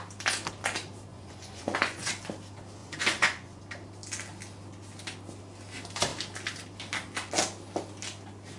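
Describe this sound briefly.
Stiletto heels crushing carrot pieces and mashed fruit on a tile floor.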